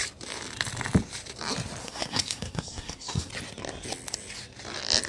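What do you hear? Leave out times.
Rustling, scrapes and scattered clicks of a phone being handled and fumbled close to its microphone, irregular throughout.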